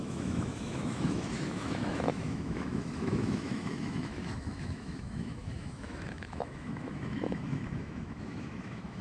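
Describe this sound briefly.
Wind buffeting the microphone over a snowboard sliding and scraping on packed snow during a downhill run.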